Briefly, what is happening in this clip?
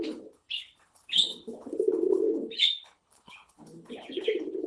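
Domestic pigeon cooing over and over.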